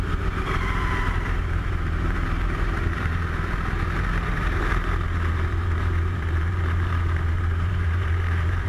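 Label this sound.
aircraft engine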